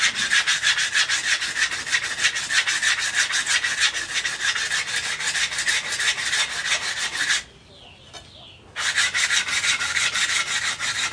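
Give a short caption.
Wooden knife handle being sanded by hand, sandpaper rubbed rapidly back and forth along it in quick, even strokes.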